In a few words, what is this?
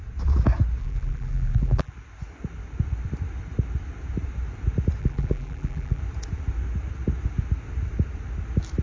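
machine tools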